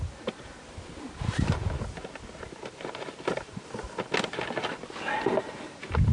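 Rustling of a bag and scattered small clicks and knocks as gear is rummaged out of it, with a couple of low thumps, one about a second in and another near the end.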